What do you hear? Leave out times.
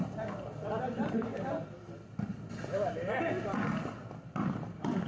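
A volleyball struck with the hands again and again during a rally.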